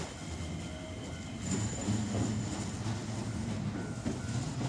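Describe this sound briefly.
Shizuoka Railway A3000 series electric train running past over the level crossing.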